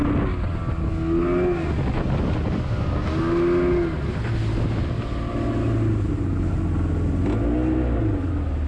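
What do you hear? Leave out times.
Speedboat engine running hard at a steady pitch, with wind and water rushing past.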